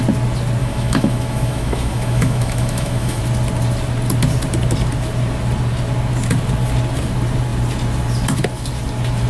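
A handful of scattered laptop keystroke clicks over a steady low electrical hum.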